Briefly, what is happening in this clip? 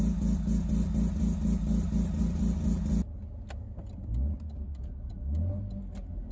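Mazda 12A bridgeport rotary engine heard at its twin exhaust tips, idling with a choppy, rapidly pulsing note.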